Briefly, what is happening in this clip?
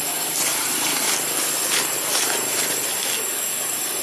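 Steady high-pitched hiss of background ambience.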